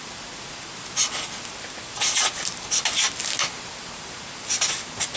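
Large-tip UV invisible-ink marker writing a message: faint scratchy pen strokes, one about half a second in, a quick run of them between one and a half and three and a half seconds in, and a few more near the end.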